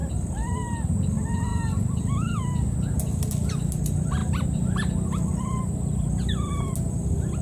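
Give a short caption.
Baby monkey crying.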